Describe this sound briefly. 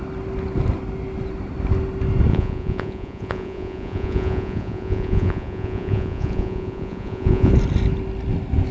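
Wind and handling noise buffet the microphone over a steady hum.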